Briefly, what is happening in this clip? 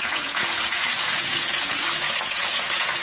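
Raw chicken pieces sizzling in hot oil in a nonstick wok with onion, tomato and lemongrass. The sizzle grows louder as more pieces go into the pan, with a few sharp knocks along the way.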